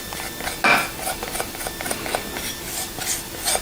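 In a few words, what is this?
kitchen utensils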